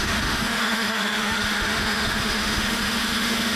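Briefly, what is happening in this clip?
Aphid X450 quadcopter's electric motors and propellers heard from its onboard camera.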